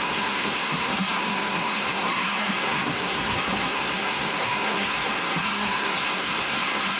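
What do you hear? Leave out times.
A small electric motor running with a steady whir and hiss that holds an even level throughout.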